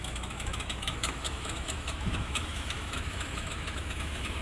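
A boat engine idling with a steady low rumble, with scattered sharp clicks on top during the first few seconds.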